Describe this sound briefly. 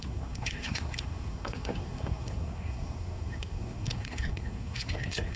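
7.62x25mm Tokarev cartridges being pressed one at a time into a CZ 52 pistol magazine: short metallic clicks and clinks at irregular intervals, a dozen or so in all.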